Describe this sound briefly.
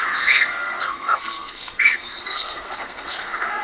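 Birds calling.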